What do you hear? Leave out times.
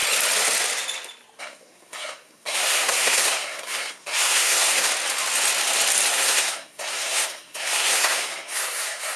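Tyco Monster Traxx RC toy's electric drive motors and gearboxes whirring in repeated short bursts as it is driven in starts and stops, running on its high setting with a fully charged battery.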